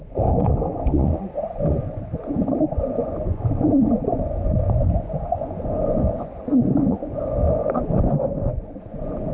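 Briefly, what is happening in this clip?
Underwater sound picked up by a GoPro.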